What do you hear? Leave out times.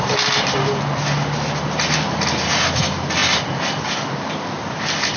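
Soft scuffs and rustles of a person moving about on a trampoline mat, a few short bursts.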